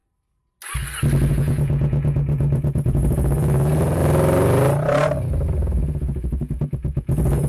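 Yamaha Byson FI's single-cylinder engine running loud through an aftermarket Marker Beam slip-on muffler taken from a Ninja 250, with a rapid popping exhaust beat. The throttle is blipped: the pitch rises and falls about halfway through, and the engine revs again near the end.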